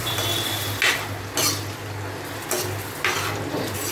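Spatula stirring a watery green masala gravy in a non-stick pan, knocking and scraping against the pan about four times over a faint sizzle of the liquid heating on high flame.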